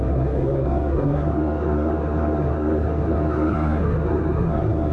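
Yamaha Gravis 125 scooter's single-cylinder engine at full throttle through an aftermarket JVT power pipe exhaust. Its note climbs over the first couple of seconds, then holds steady at high revs as the CVT pulls toward top speed.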